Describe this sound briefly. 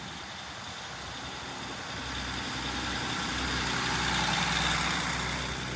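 Thai State Railway diesel railcar train moving along the platform close by.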